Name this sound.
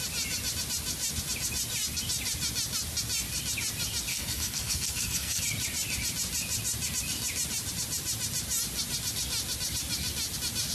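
honey bee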